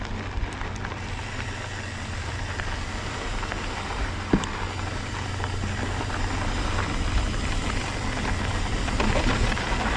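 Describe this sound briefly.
Mountain bike being ridden on a dirt trail: tyres rolling over dirt and rock, with wind rumbling on the microphone.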